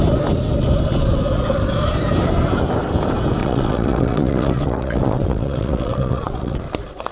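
Sur-Ron Light Bee X electric dirt bike riding fast along a dirt trail: a steady electric-motor whine over wind buffeting and the rumble of tyres and suspension on rough ground. The whine fades after the first couple of seconds, the sound drops off near the end, and a few sharp knocks come just before it ends.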